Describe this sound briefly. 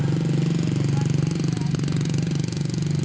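Racing lawnmower engines running at speed as the mowers lap the track, steady and buzzing, with pitch wavering as they go round.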